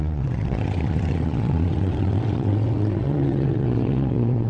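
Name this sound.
traffic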